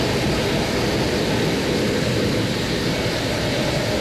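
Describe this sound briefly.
Steady running noise heard from inside a German n-Wagen passenger coach travelling at speed: wheels rolling on the rails with a rushing wind-like hiss.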